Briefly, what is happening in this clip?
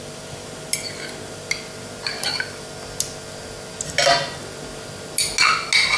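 Cutlery clinking and tapping as marinated mushrooms are put into a non-stick frying pan: a few scattered light clinks.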